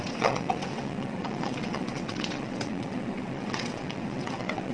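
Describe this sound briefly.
Scattered light clicks, taps and rustles of hands handling a thermal label printer, its label paper and plastic wrap. There is no motor noise, only a few sharper clicks spread through.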